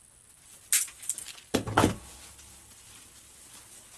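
Wire cutters snipping through the stems of artificial pine picks: one sharp snap about a second in, then two more clicks with a dull knock around two seconds.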